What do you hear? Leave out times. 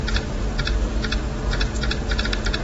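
Touch-typing on a laptop keyboard.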